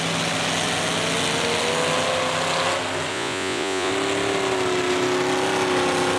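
Several car engines running at once, their pitches drifting slowly up and down, with no revving bursts. It grows a little louder about two-thirds of the way through.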